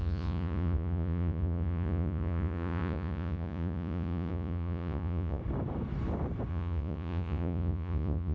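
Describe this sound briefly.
Honda motorcycle engine running steadily while riding along a street, with traffic noise around.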